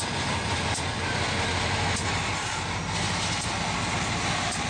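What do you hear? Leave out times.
A lashup of EMD diesel locomotives passing close by, their two-stroke engines running, with steel wheels clattering over the rail.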